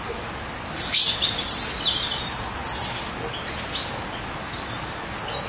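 European goldfinches calling: a cluster of short, high chirps and twitters about a second in, another near three seconds, then a few scattered single notes, over steady background noise.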